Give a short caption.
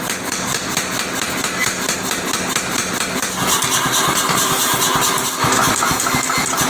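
A 50 kg power hammer striking a red-hot steel hoe blank in rapid, evenly repeated blows, its machinery running underneath.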